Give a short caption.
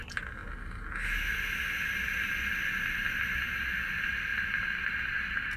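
A vape draw through a rebuildable atomiser on the looser side of mouth-to-lung. Air hisses through the 3 mm airflow pin while the coil crackles lightly as it fires.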